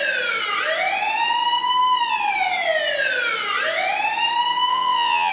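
Ambulance siren wailing, sweeping up and down in pitch twice. Each cycle takes about three seconds, a quick rise followed by a slower fall. It fades out during the last fall.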